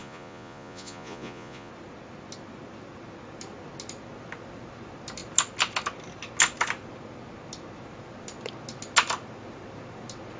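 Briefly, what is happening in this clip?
Computer keyboard keys struck in short irregular clusters of a few strokes at a time.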